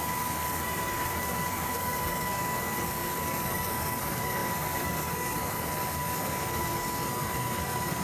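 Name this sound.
aircraft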